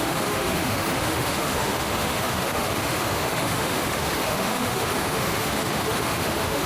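Steady rushing of a rocky stream flowing over boulders and small cascades.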